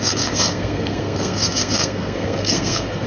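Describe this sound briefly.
A small brush scrubbed back and forth over a Samsung LED TV's main circuit board.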